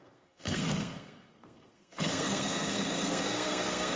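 TBM-RCS SV 100cc twin-cylinder gas engine being hand-started by flipping its wooden propeller: it fires in a short burst that dies away about half a second in, then catches about two seconds in and runs steadily.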